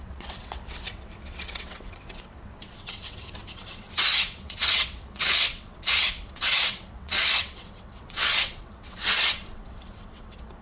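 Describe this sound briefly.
A sanding block rubbed over polyurethane foam.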